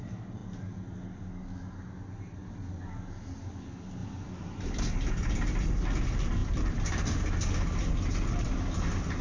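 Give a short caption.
Steady low hum inside a moving cable car gondola.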